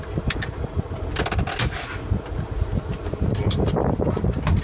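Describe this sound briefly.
Semi-truck cab interior: the diesel engine's low rumble as the tractor rolls slowly, with scattered sharp knocks and rattles.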